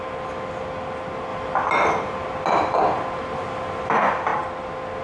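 Kitchen utensils clinking and knocking against dishes, about half a dozen sharp strikes, loudest about four seconds in.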